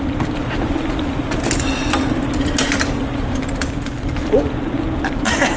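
A steady low hum with scattered sharp clicks and crackles, the clearest of them about three seconds in and again near the end.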